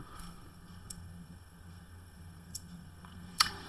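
A few faint computer clicks over a low steady hum; the loudest, near the end, advances the lecture slide.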